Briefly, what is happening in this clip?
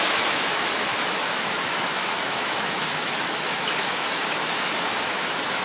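Steady heavy rainfall on forest foliage.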